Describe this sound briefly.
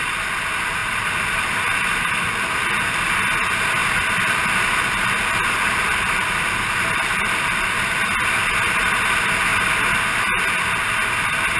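Motor scooter underway: a steady rush of wind and road noise over the engine, growing gradually louder.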